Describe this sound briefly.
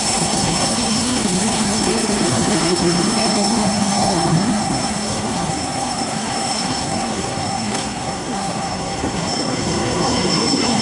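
Cessna Citation Sovereign's twin Pratt & Whitney PW306C turbofans running at taxi power: a steady jet rush with a high whine.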